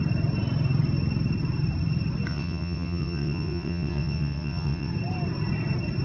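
Outdoor ambience: a steady low rumble under a continuous high-pitched insect drone of several even tones. A faint short squeak comes about five seconds in.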